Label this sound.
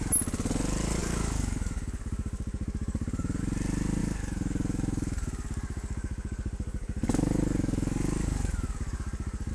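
motorcycle engine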